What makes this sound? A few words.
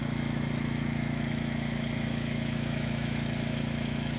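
hoist engine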